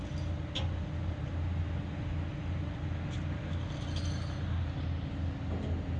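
Propane-fuelled Caterpillar forklift engine running steadily while it holds a steel truck frame on its forks, with a sharp metal clink about half a second in and light metallic clinking around three and a half seconds in.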